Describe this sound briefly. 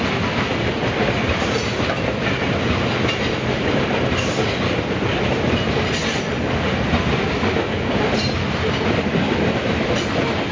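Long train of coal gondola cars rolling steadily past: a continuous rumble and rattle of steel wheels on rail, with frequent short high-pitched squeaks and clicks from the wheels.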